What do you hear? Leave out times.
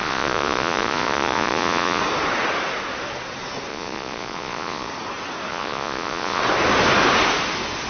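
Sea surf breaking and washing up on a beach.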